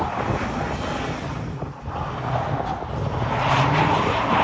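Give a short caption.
1990s Ford F-series pickup's engine revving hard as its rear wheels spin on packed snow during a sideways drift.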